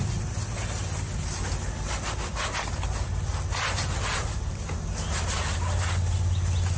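Black plastic mulch film and its bag rustling and crinkling as they are lifted and handled, in a few short bursts, over a low steady hum.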